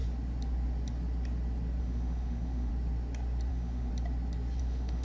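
Steady low hum in the recording, with a handful of faint, scattered clicks of a computer mouse as the 3D viewport is navigated.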